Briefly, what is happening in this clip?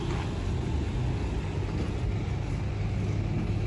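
Steady low rumble of road traffic passing on a nearby road.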